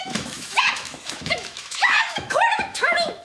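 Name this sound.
human voice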